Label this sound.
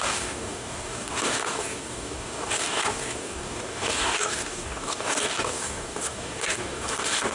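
binder pages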